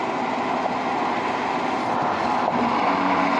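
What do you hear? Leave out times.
Steady road noise inside a moving car's cabin at freeway speed: tyres rolling and wind rushing past the windows.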